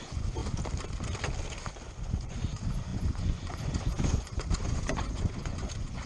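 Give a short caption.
Mountain bike rattling at speed down a rough dirt trail: rapid irregular clacks and knocks from the chain, frame and suspension as the tyres hit roots and stones, over a heavy wind rumble on the action-camera microphone.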